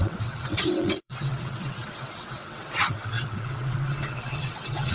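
Scouring sponge scrubbing and rubbing along the greasy edge of a kitchen range hood, in irregular strokes, with a steady low hum behind it. The sound drops out completely for a moment about a second in.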